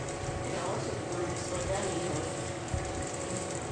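A faint voice in a quiet room, with a single soft knock about three seconds in.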